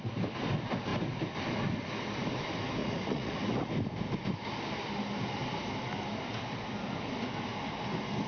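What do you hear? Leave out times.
MEMU electric train running at speed, heard from its open doorway: a steady, loud rush and rumble of wheels on rail.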